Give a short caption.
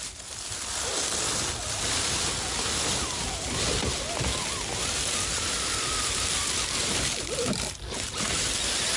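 Dry leaf litter rustling and crunching as small RC crawler trucks drive over it, with irregular swells in the rustle.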